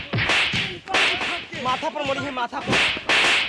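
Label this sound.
slaps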